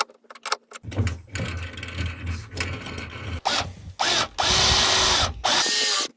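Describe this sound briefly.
Scattered metal clicks of a spanner turning a nut on a wheel bolt.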